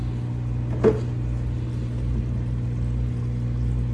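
Steady low hum of aquarium equipment in a room full of running tanks, with a single light knock about a second in.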